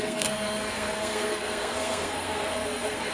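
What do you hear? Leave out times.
Steady mechanical hum and rumble of a passenger lift car travelling between decks on a large ferry.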